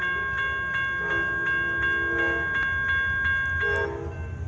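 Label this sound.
train horn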